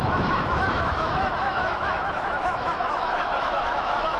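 A crowd of men laughing and snickering together in derision, many voices overlapping in a steady mass of laughter.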